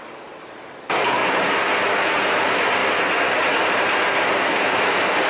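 Electric wire stripping machine switched on about a second in: its motor and gear-driven rollers run with a loud, steady mechanical noise.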